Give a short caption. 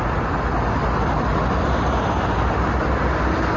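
Steady traffic noise from a wide multi-lane highway: the tyre and engine noise of many cars passing below.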